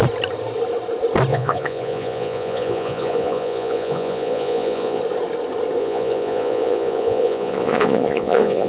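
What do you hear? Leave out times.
Underwater sound in a swimming pool.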